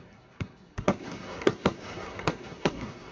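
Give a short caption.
Röder Feuerwerk "Jubelbox" fireworks firing in volleys.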